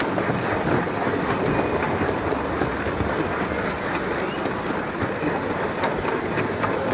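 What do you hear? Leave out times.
Gauge 1 model train running along its garden-railway track, heard from on board.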